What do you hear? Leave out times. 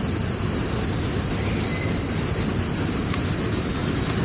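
Steady, high-pitched drone of rainforest insects, with occasional short bird chirps.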